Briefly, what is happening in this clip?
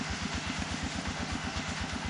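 Engine of a small truck-mounted water-well drilling rig running steadily while drilling, with an even, rapid pulse.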